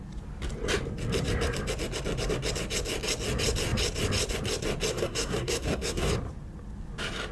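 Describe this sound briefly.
A small plastic model part being sanded by hand, rubbed rapidly back and forth on a sheet of sandpaper to take down its edge.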